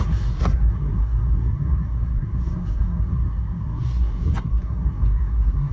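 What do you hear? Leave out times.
DAF XF truck's diesel engine running, heard from inside the cab as a steady low rumble, with a few sharp clicks or knocks now and then.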